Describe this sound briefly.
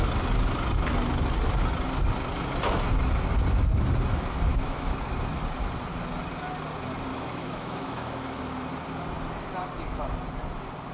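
City street sound: a motor vehicle's engine running close by with a steady low rumble, amid traffic and passers-by's voices.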